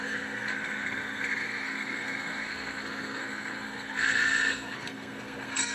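The LokSound sound decoder in an HO-scale Bowser model of a Brill streetcar, playing a steady running hum through its small speaker. About three and a half seconds in comes a brief, louder sustained sound lasting about half a second, and near the end a short click.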